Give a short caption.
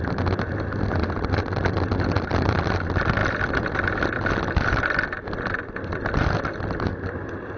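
Steady wind and road noise picked up by a bicycle's handlebar-mounted camera while riding, with frequent small knocks and rattles from the bars over the road surface.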